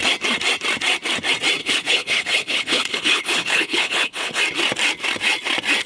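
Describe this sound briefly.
Folding hand saw cutting through a fallen branch with fast, even back-and-forth strokes.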